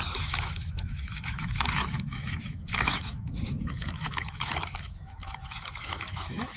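Brown paper shipping bag crinkling and rustling in irregular bursts as it is handled and opened, over a low steady rumble.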